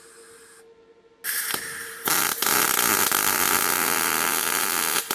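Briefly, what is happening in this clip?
MIG welding arc crackling as 0.8 mm wire plug-welds a thin sheet-metal repair patch through drilled-out spot-weld holes.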